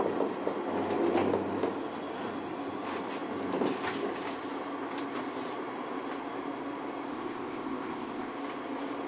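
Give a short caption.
Skyrail rope-driven suspended people-mover car running along its overhead guideway into the station, heard from inside the car.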